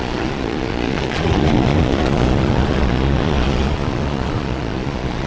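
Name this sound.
ocean surf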